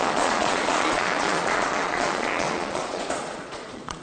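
Audience applauding in dense, overlapping claps that die away toward the end.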